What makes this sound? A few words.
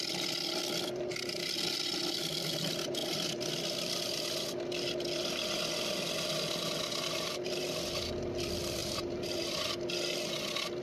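wood lathe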